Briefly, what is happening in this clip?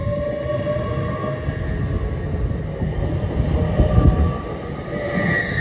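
Passenger train moving through the station: a steady rumble of wheels on the rails.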